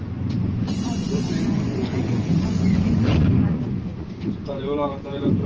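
A moving vehicle's engine and road rumble heard from inside. A high hiss starts about half a second in and cuts off about halfway through with a loud thump, and voices talk near the end.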